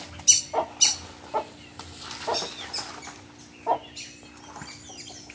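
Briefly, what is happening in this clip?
Free-range chickens clucking quietly while they feed, with scattered short calls and clicks.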